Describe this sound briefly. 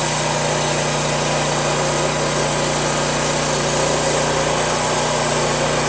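Portable band sawmill running on its engine, its band blade sawing lengthwise through a log.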